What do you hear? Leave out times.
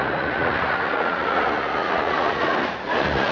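Three F-4EJ Kai Phantom II fighters passing overhead in formation.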